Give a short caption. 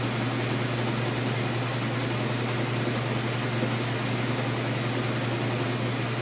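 Whirlpool Heavy Duty Super Capacity top-loading washing machine running with its lid closed: a steady low motor hum under an even wash of noise, without change.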